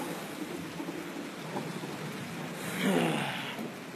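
Rain falling steadily, an even hiss, with a louder swell of noise about three seconds in.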